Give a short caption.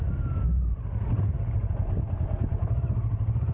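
Adventure motorcycle's engine running under way on a dirt track, with a heavy low rumble throughout.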